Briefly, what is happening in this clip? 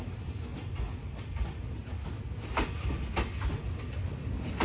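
A train rolling slowly.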